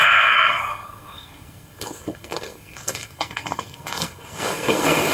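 Clear zip-lock plastic bags crinkling and rustling in a cardboard box as a hand grabs and lifts one out: a run of short, irregular crackles from about two seconds in. A short burst of hiss comes first, in the opening second.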